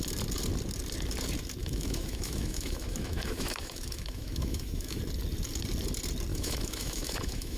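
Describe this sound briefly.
Mountain bike ridden fast downhill on a dirt trail: a steady low rumble of tyres on the ground and air rushing past the rider's camera, with frequent sharp clicks and clatters as the bike rattles over bumps and roots.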